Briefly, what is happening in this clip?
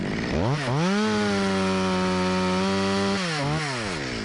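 Top-handle chainsaw cutting through eucalyptus wood on the tree's stem.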